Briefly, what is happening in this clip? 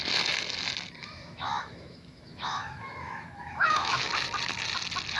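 Domestic chickens clucking and calling in short bursts.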